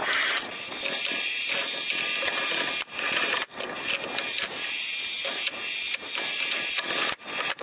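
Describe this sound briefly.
Table saw running.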